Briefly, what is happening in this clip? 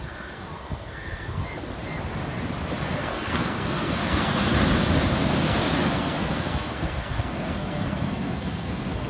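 Surf breaking and washing up a sandy beach.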